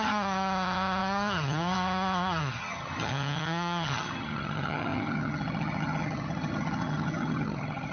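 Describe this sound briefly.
Stihl MS 462 C two-stroke chainsaw held at full throttle while cutting, its pitch sagging briefly several times as the chain bites into the wood.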